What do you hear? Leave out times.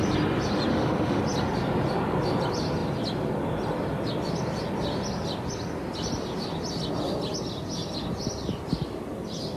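An airplane passing overhead.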